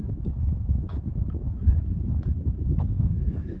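Low wind rumble on the microphone, with faint soft footfalls on grass about every half second.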